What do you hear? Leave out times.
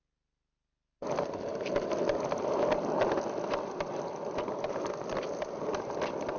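Skateboard wheels rolling over gritty pavement.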